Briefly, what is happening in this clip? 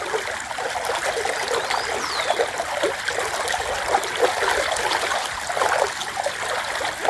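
Shallow river running over a stony riffle: a steady, unbroken babble of flowing water.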